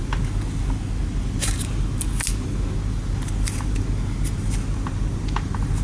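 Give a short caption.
Fingers handling and pressing black electrical tape around a USB cable, giving scattered small crackles and clicks.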